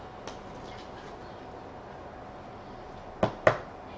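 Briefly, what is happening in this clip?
Sharp clicks of a clear hard plastic trading-card holder being handled.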